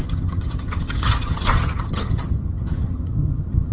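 Hockey card packs and cards being handled: a flurry of crinkling and rustling for about the first two and a half seconds, then only a few faint ticks.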